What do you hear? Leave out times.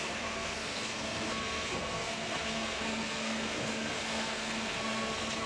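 Horizontal cardboard baler and its feed conveyor running: a steady machine hum from the electric motor and hydraulic pump, with a few held tones over a constant rushing noise.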